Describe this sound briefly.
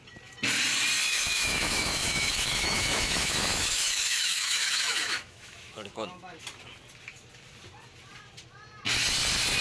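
Corded circular saw cutting through plywood sheets in three long runs, its motor whine wavering with the load. It stops briefly between runs, and after the last cut the motor winds down in a falling whine.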